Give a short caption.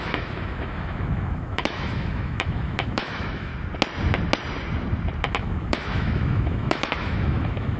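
Celtic Fireworks Hyperglow firework cake firing shot after shot.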